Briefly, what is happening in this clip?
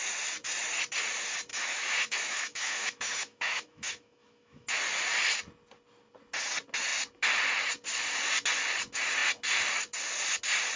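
Gravity-feed airbrush spraying paint: a steady hiss of air that stops and starts many times.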